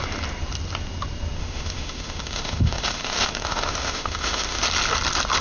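Plastic bag wrapping crinkling faintly and tearing as it is pulled off a potted plant, with a soft knock about two and a half seconds in.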